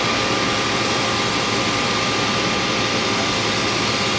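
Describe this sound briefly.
Steady turbine whine of a parked Boeing 737's auxiliary power unit: several held tones over an even rushing hiss, with no change in pitch or level.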